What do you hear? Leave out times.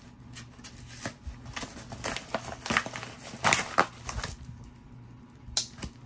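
A yellow padded mailer and plastic coin-set sleeves crinkling and rustling as they are handled and pulled out, with irregular sharp crackles, a few of them louder.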